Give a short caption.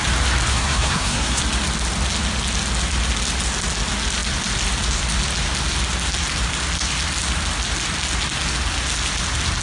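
Steady rain falling on pavement, with many small drip ticks over a low rumble.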